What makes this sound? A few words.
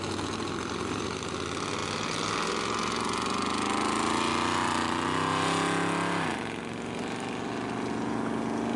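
vehicle crash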